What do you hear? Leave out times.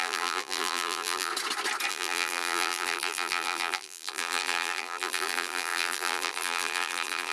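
A steel hand plane shaving teak boards in long, continuous passes, with short pauses between them.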